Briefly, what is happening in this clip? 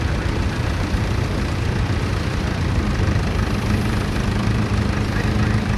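Tractor engine running steadily under load as it pulls a plough through the field.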